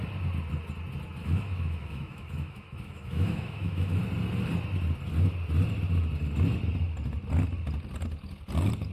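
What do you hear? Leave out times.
Motorcycle engines running as a group of motorcycles rides along, a loud steady low drone.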